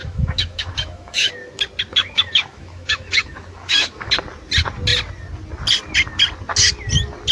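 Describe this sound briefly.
Wild birds singing in dry scrub.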